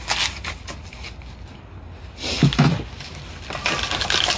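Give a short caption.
Plastic wrap crinkling and cardboard packaging rustling as a hydraulic press is unpacked, with scattered knocks from its steel parts being handled.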